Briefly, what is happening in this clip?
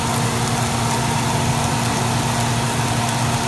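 Salmon and sliced red onion sizzling in a frying pan over a steady low hum, with a few faint clicks as a wooden spoon stirs them.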